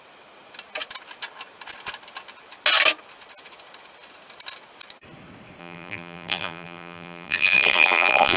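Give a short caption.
Hand tools on the cylinder-head nuts of a BSA B31 motorcycle engine.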